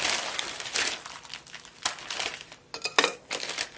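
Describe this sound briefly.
Kitchenware being handled: irregular clinks, knocks and short scrapes of dishes and utensils.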